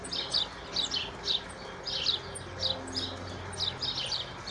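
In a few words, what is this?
bird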